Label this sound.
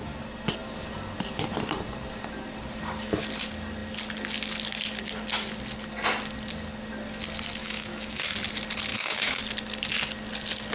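food preparation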